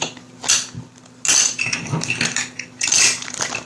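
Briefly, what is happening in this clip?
Small hard board-game door pieces clinking and clattering against each other as they are handled and put back into a bag, in several short bursts of clicks and rustling with brief pauses between.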